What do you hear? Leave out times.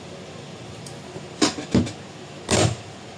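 Small tools and chassis parts being handled on a workbench: a few light clicks.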